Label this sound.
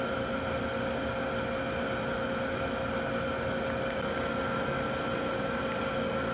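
machine hum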